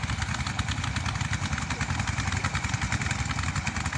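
An engine running steadily at a constant speed, a fast, even chugging with no change in pace.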